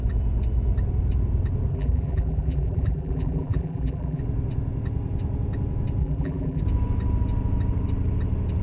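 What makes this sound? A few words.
turn signal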